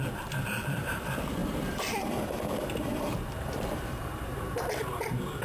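A toddler's short vocal bursts and laughs, about 1.5 s in and twice near the end, over the low rumble of a plastic push-walker toy's wheels rolling on a hardwood floor.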